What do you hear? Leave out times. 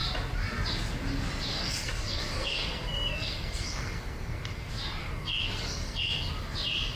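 Small birds chirping repeatedly, short high chirps in quick runs, over a low steady rumble.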